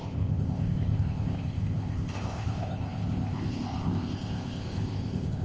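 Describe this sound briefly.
Engines of compact demolition derby cars running and revving hard in the arena, with a few sharp crashes of cars colliding. A crowd shouting and cheering close by.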